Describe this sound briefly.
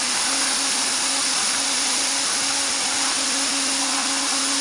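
Ridable-scale live steam locomotive running along the track: a steady hiss of steam mixed with running noise.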